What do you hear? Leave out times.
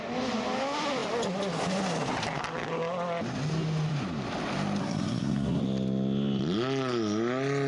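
Ford Fiesta WRC rally car's 1.6-litre turbocharged four-cylinder engine being driven hard on a gravel road, revving up and down through gear changes, with tyres scrabbling over loose gravel.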